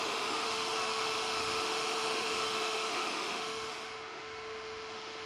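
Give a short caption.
Airbus A320neo's CFM LEAP-1A turbofans at taxi power as the airliner rolls toward the microphone: a steady jet whine over a hissing rush.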